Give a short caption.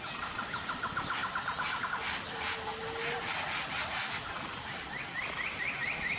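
Outdoor nature ambience.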